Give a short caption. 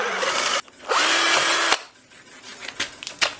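Cordless drill running at the rod eye of a hydraulic cylinder, with a steady motor whine.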